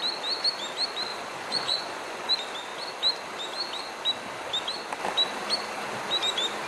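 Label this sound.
bird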